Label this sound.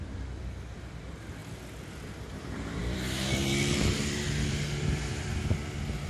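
vehicle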